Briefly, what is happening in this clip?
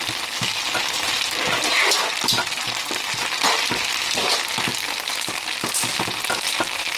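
Chicken stir-fry sizzling and crackling in a hot pan, with short sharp clicks and taps scattered throughout, from a wooden spatula stirring a starch-and-water slurry in a ceramic bowl.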